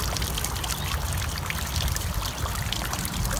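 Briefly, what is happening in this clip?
Tiered garden fountain splashing steadily: water spilling over the rim of the upper bowl and pattering into the basin pool.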